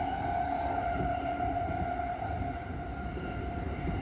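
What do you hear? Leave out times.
Electric commuter train running, heard from inside the car: a steady rumble of wheels on rail under a steady electric motor whine.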